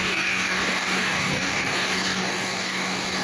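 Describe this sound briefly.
Supplied-air respirator blower running steadily with a low hum, air hissing out through the hose and airflow gauge.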